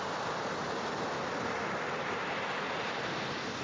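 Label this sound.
ocean waves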